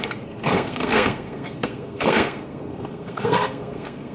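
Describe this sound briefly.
Chef's knife chopping red onion and mushrooms on a plastic cutting board.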